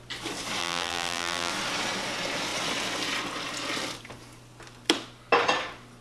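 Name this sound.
pouring water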